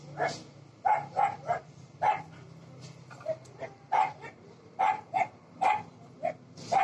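A dog barking in short, sharp play barks, about two a second, while it wrestles with a young macaque.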